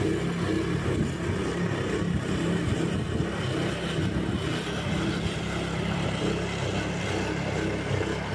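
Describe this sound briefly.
Petrol engine of a Weibang lawn scarifier running steadily under load as the machine is pushed across a lawn, its blades raking out moss and thatch.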